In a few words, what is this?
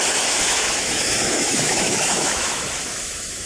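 ocean waves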